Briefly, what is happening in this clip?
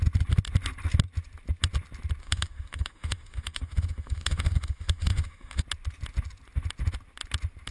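Mountain bike riding fast down a dirt singletrack, with constant irregular rattling and knocking as it runs over bumps and roots, and low wind rumble on the microphone.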